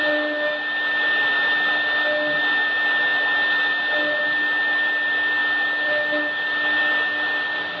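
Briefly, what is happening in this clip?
Three-head CNC router's spindle running at speed while its bit engraves a scroll pattern into a wood door panel: a steady high whine over a loud cutting hiss.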